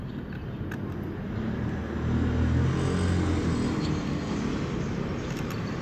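Low rumble of a passing road vehicle, swelling about two seconds in and easing off, over a steady background hiss.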